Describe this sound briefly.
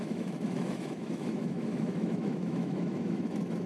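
Cabin noise of a Boeing 777-300ER taxiing, its GE90-115B turbofans running with a steady low rumble, heard from a window seat beside the wing.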